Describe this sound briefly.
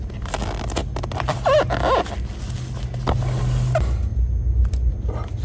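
White vapor barrier seam tape being pressed and smoothed by hand onto bubble-foil insulation: scratchy crinkling and rustling of the plastic film, with scattered sharp crackles.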